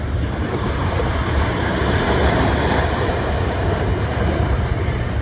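Small waves washing up on a sandy beach: the surf swells to a peak about halfway through, then eases off. Under it runs a steady low rumble of wind on the microphone.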